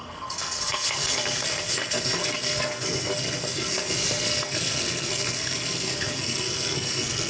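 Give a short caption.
Tabletop stone wet grinder running steadily, its stone rollers turning in a stainless-steel drum as roasted coffee beans are poured in and crushed.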